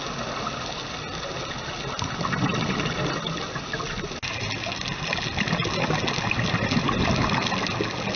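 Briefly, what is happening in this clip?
Scuba regulator breathing heard underwater.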